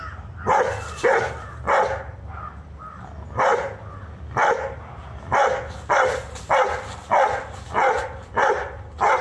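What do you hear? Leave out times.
One-year-old Rottweiler barking angrily at a monitor lizard.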